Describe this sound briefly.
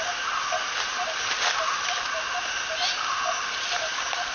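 Forest ambience: a steady hiss of insects.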